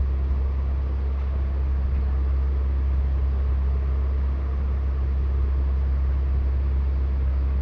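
A steady low hum with a light hiss of background noise, unchanging throughout.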